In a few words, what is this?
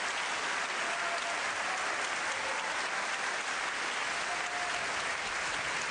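audience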